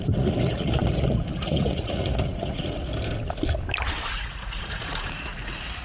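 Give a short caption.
Muffled low water rumble heard through an action camera's underwater housing, with a few sharp knocks.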